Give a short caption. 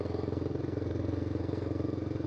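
Motorcycle engine running at a steady speed.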